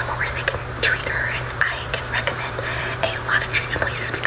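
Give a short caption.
A girl whispering close to the microphone, one long stretch of soft speech full of sharp hissing s-sounds, over a steady low hum.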